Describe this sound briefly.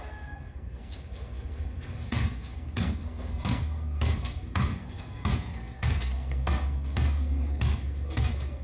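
A basketball being dribbled hard on a concrete surface during cone dribbling drills.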